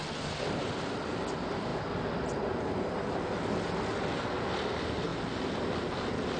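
Sport-fishing boat under way: engine running steadily, with water rushing along the hull.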